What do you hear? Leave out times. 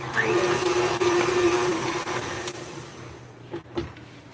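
KitchenAid tilt-head stand mixer motor running steadily while its beater mixes food colouring into a bowl of cream cheese buttercream.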